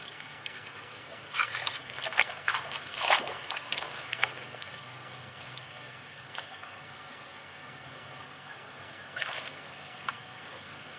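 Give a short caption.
Shallow, muddy ditch water splashing and sloshing in irregular bursts as it is churned by hand while catching catfish.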